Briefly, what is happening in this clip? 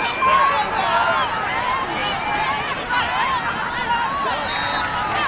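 Many high-pitched girls' voices calling and shouting at once, overlapping so that no single voice or word stands out.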